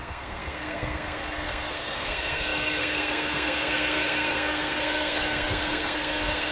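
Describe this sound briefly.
Sinclair C5 electric tricycle's motor whining at one steady pitch as it comes closer.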